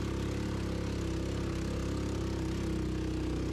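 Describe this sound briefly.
ATV engine running at steady, held revs.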